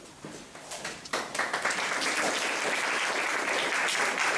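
Audience applauding, starting about one and a half seconds in and going on steadily.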